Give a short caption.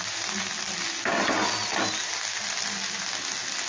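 Okra palya sizzling in a pan over medium flame while it is stirred.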